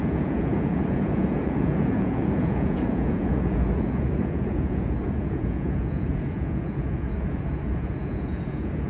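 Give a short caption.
MBTA Red Line subway car running at speed through a tunnel, heard from inside the car: a steady, loud rumble of wheels on rails and running gear.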